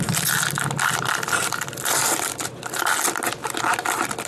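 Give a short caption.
Foil trading-card pack wrappers and a cardboard hobby box being handled: irregular crinkling, scraping and tearing as a pack is pulled out of the box and ripped open.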